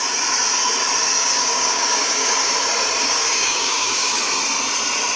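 Handheld hair dryer blowing on a dog's coat: a steady rushing hiss with a thin, even motor whine.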